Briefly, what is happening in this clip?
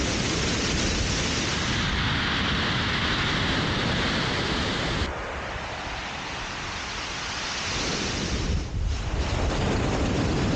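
Surf breaking and washing on a shingle beach, with wind buffeting the microphone.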